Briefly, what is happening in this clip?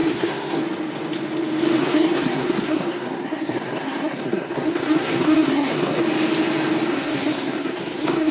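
Duck breast sizzling in hot fat in a stainless steel frying pan while a spoon bastes it.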